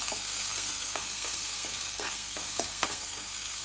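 Chopped onions and cumin seeds sizzling in hot oil in a metal kadai, with a metal spatula scraping and clicking against the pan at irregular moments as they are stirred.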